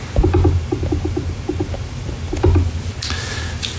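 Handling noise close to the microphone: two soft thumps with a quick run of light clicks or taps between them, then two short sharp ticks near the end.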